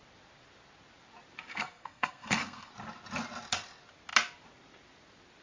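Metal fittings of a vintage folding plate camera clicking and clacking as it is adjusted by hand: a run of small clicks and clacks starting about one and a half seconds in and lasting about two and a half seconds, ending on a sharp clack.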